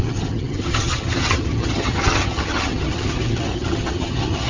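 Crumpled white packing paper rustling and crinkling in the hands as it is pulled off wrapped stones in a cardboard box, in irregular handfuls starting about a second in.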